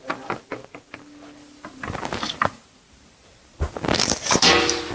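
Small plastic toy figurines and toy furniture being handled and set down on a table: a run of light clicks and taps, then a louder burst of handling noise about four seconds in.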